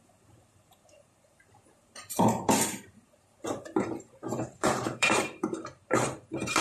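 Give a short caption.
Kitchen utensils on a cooking pan.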